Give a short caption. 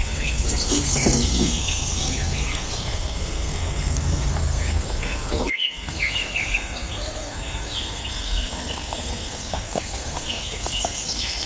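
Birds chirping over a steady outdoor background hiss.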